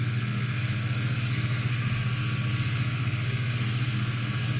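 A steady low hum with a stack of even overtones and a hiss above it, unchanging throughout.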